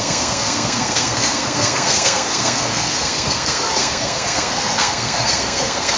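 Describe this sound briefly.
Hailstorm: hail and heavy rain pelting a parking lot, a loud, steady, dense noise with scattered small sharp ticks.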